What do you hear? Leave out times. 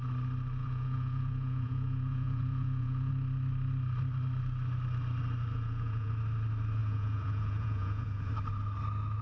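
A motor vehicle engine running steadily under way, a constant low drone that holds an even pitch throughout.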